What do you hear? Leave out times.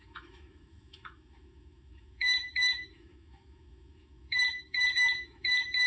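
Power XL Air Fryer Pro XL's touch control panel beeping as its buttons are pressed: single short beeps and quick runs of several, as the temperature is stepped to 390° and the timer to 10 minutes.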